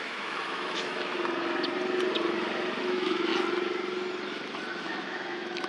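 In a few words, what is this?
engine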